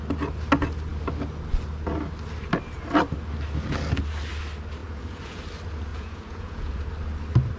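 Honeybees buzzing steadily around an opened hive, with a run of sharp clicks and knocks about a second to four seconds in and two dull thuds near the end as the hive is closed up.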